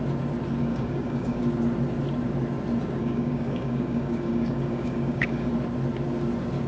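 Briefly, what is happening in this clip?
Steady low hum of a running machine or appliance.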